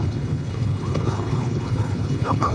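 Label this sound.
traffic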